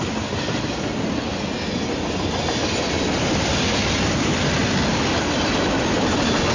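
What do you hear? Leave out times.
Freight cars of a long train (covered hoppers, tank cars and an autorack) rolling past close by: a steady rumble of steel wheels on rail, with repeated clicks as the wheels cross rail joints.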